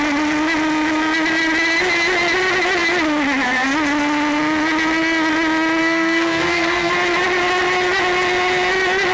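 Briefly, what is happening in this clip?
O.S. 21 RXM .21 nitro glow engine of an RC model power boat running at high revs, heard from on board.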